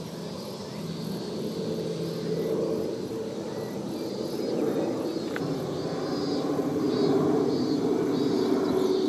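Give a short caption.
Jet engine noise from a Boeing 777 airliner passing high overhead.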